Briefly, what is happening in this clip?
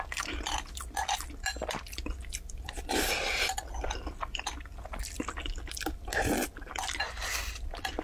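Close-miked eating sounds: a person chewing and biting spoonfuls of fried rice, with a metal spoon clinking and scraping against a glass bowl.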